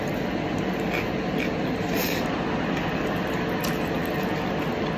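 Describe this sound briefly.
Close-up chewing of a crisp, air-fried plant-based cheeseburger pocket, with a few faint crunches over a steady background hiss.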